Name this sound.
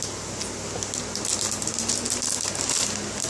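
plastic wrapping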